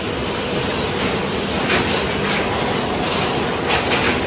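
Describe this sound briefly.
Cornetto cone production line running: a steady industrial machine hum with a rattling clatter and a few sharp clacks as foil-wrapped cones are moved along the conveyor.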